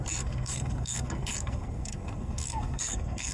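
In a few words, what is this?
ratchet wrench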